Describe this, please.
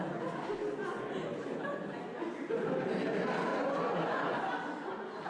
Crowd laugh for Long time
Crowd, laugh, laughter